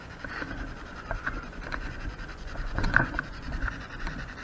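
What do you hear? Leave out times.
Rubbing and scraping with scattered clicks as a handheld camera brushes against bunker concrete and the person carrying it clambers about.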